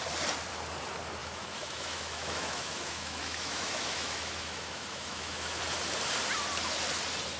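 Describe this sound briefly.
Small waves breaking and washing up onto a sandy shore.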